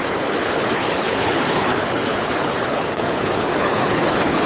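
Sea surf breaking and washing in white water around shoreline rocks: a steady rushing wash.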